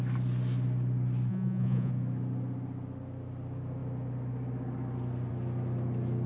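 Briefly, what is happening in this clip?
Helicopter flying low overhead.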